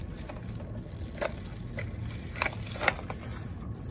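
Small paper and cardboard packaging being handled and unwrapped by hand: soft rustling with a few sharp crinkles, the loudest two about three seconds in.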